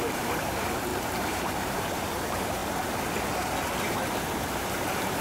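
Steady churning of hot spring water bubbling up through a sulphur spring pool.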